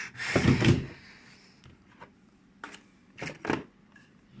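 Handling noise of objects on a desk: a brief rustle, then a cluster of knocks about half a second in, followed by a few scattered clicks and two more short bursts of knocks later on.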